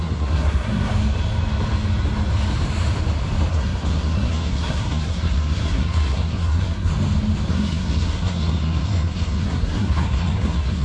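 Freight train of covered hopper cars rolling past: a steady low rumble with wheel-on-rail noise.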